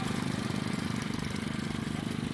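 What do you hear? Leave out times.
Small garden tractor's engine running steadily at low speed, with a fast, even putter.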